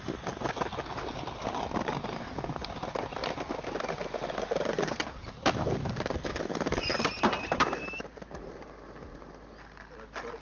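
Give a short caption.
Skateboard wheels rolling on smooth concrete, broken by several sharp cracks of the board popping and landing.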